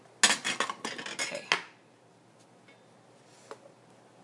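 A quick clatter of small hard makeup items, compacts and brushes, knocked together as they are rummaged through, lasting about a second and a half from about half a second in. One faint click follows later.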